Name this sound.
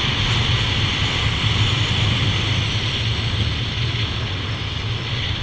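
wind noise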